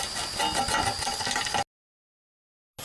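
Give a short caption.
Small screwdriver turning screws in a clock's metal back plate: irregular light metallic clicks and scrapes, in two short stretches with a silent gap between.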